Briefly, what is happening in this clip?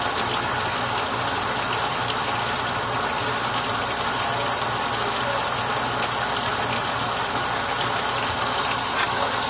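Kitchen faucet running steadily, the stream splashing into a plastic bin full of empty lip gloss tubes.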